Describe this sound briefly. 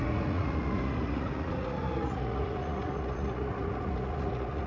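Neoplan Centroliner double-decker bus running, heard close to the hatch over its Voith Diwa 864.3E automatic gearbox, with its Mercedes-Benz OM 501 LA V6 diesel behind it.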